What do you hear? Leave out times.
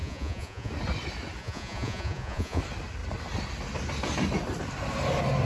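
Freight train of open-top hopper cars rolling past, the steel wheels clacking and clicking over the rails.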